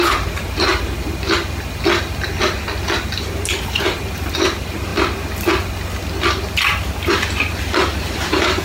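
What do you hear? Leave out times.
A person chewing food close to the microphone.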